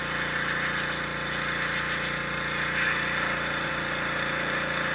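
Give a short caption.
High-pressure washer running steadily, its water jet hissing against bluestone.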